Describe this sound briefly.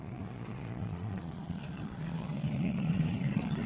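A school bus engine approaching.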